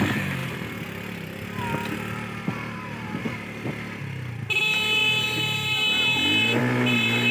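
A motorcycle engine runs under way on a dirt road, its pitch rising near the end as it accelerates. About four and a half seconds in, a horn sounds for about two seconds, then again briefly.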